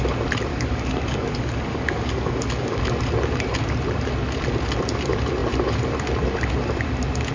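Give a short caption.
Black & Decker DCM6 single-cup coffee maker brewing: water boiling and gurgling in its 800-watt heater and trickling into the mug, with steady crackling.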